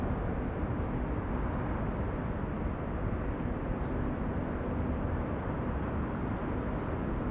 Berlin, Plänterwald, Spree - sunday soundscape
sunday afternoon industrial soundscape, sounds around the heating plant, from accross the river.
(tech note: SD702, audio technica BP4025)
Berlin, Germany, 15 January 2012